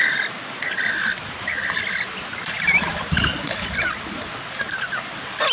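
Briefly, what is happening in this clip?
A flock of parrots, rainbow lorikeets and crimson rosellas, keeps up a string of high chirps and screeches, with wing flaps as birds fly in and out.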